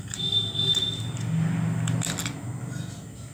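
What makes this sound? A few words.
battery terminal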